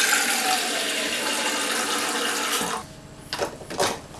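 Tap water running into a saucepan in a sink, filling it, stopping about three seconds in. Then a few light knocks as chestnuts are dropped into the water-filled pan.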